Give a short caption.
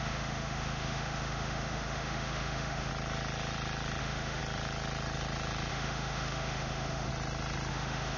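Texas Alligator 9DPE power weeder's engine running steadily at a constant speed while its rotary tines work through flooded paddy mud.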